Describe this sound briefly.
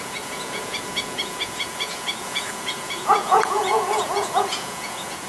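A short burst of wavering, pitched animal calls, squawking several times.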